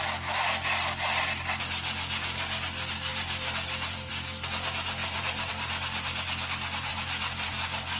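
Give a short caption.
Brush and scouring pad scrubbing a soapy panel of an old radio cabinet, quick back-and-forth rubbing strokes.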